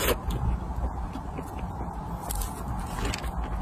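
Close-miked eating sounds of soft crepe cake: a short burst right at the start as the spoon leaves the mouth, then soft, wet chewing clicks over a steady low hum.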